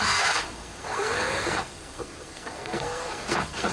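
Saw cutting through the wooden bed frame: a couple of short back-and-forth strokes at the start, a pause with a few faint squeaks, then more strokes near the end.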